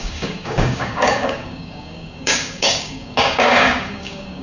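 An egg being knocked against a bowl and broken open by hand: a few sharp cracks about two and a half seconds in, the loudest a little after three and a half seconds.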